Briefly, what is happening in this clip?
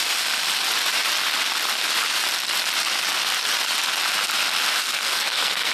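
Food frying in hot oil.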